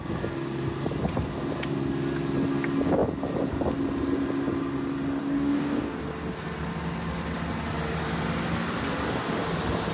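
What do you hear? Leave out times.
CrossCountry Class 170 Turbostar diesel multiple unit pulling away from the platform, its underfloor diesel engines working under power with the engine note shifting in steps.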